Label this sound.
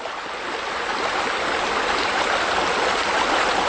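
water feature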